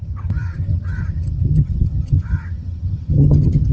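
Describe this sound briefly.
Barber's scissors snipping hair along a comb: quick, irregular runs of crisp metallic snips.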